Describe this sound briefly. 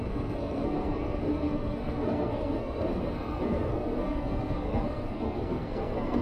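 JR West 201 series electric train running, heard from inside the driver's cab: a steady rumble and clatter of wheels on rails.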